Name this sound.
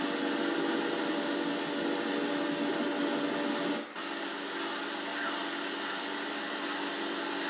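outboard motor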